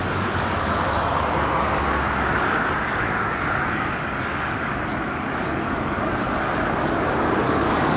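Bombardier Dash 8 Q400 turboprop on final approach, its two Pratt & Whitney PW150 engines and propellers making a steady drone that grows louder near the end as the aircraft comes closer.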